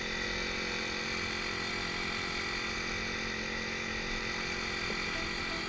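Dragon Kayak 1.5 hp four-stroke petrol outboard running steadily at an unchanging pitch as it drives the kayak along.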